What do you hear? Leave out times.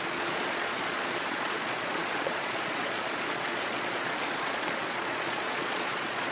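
Small mountain stream cascading over mossy boulders into a shallow pool: a steady, even rush and splashing of water that does not change.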